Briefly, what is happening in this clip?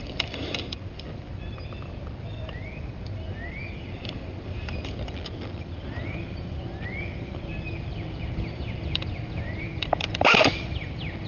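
Echo 1 SG-1 airsoft electric rifle firing close by.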